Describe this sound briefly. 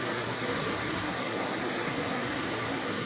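Steady, loud noise of heavy forge-shop machinery: a constant rushing sound with several steady humming tones running through it, unchanging throughout.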